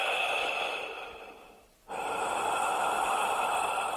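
Steam engine hissing steadily, fading away over the first two seconds; a second stretch of hiss starts abruptly about two seconds in and cuts off sharply near the end.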